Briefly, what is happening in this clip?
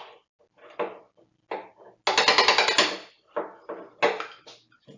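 Bevel-edged chisel paring and scraping wood out of a hinge mortise in a door's edge, pushed by hand in a series of scraping strokes.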